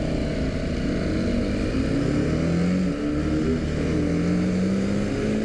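Single-cylinder sport motorcycle engines pulling through the gears. They dip briefly about three seconds in, then rise steadily in pitch, over a steady rushing hiss. Among them is a Yamaha R15 fitted with an aftermarket air filter, whose louder engine sound the rider is showing off.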